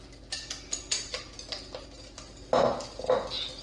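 Utensil clinking and knocking against a mixing bowl while banana bread batter of mashed bananas and eggs is mixed. The clinks are irregular, and the two loudest knocks come about three quarters of the way through.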